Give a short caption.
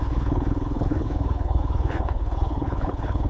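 Motorcycle engine running steadily while riding along a rough dirt track, with a constant low rumble and no change in pace.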